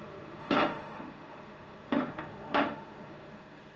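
A metal saucepan of gulab jamun in sugar syrup being shaken, clanking three times as it knocks about.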